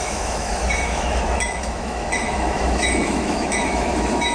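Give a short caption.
Norfolk Southern freight train passing close by.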